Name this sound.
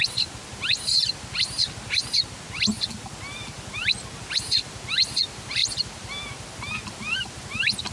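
baby monkey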